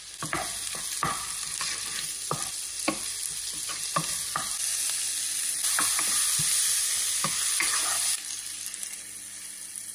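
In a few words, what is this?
frying food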